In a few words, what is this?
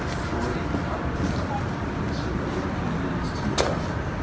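child, putter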